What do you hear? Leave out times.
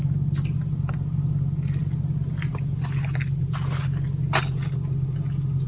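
Handling noise from a camera held against a bay-door window: scattered scrapes and clicks as it rubs and bumps on the glass, over a steady low hum.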